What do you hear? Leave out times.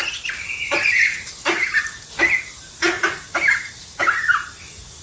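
White domestic duck giving many short, soft quacking calls while foraging, mixed with sharp clicks of its bill pecking at the stone paving.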